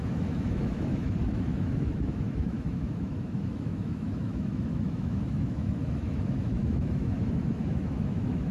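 Waves breaking and washing up over a shingle beach: a steady, loud rush of surf, heaviest at the low end.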